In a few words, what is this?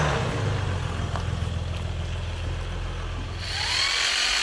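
pickup engine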